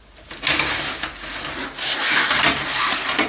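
Cardboard box packaging and a cloth drawstring pouch being handled: rubbing and scraping with a few light knocks, starting with a sharp click about half a second in.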